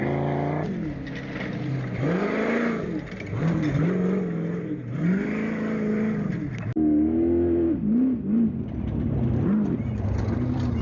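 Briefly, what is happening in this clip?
An off-road vehicle's engine under way, revving up and falling back over and over as the throttle is worked.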